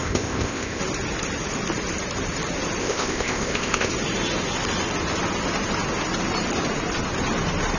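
Steady rain falling on a wet street, an even continuous patter with a faint tap or two.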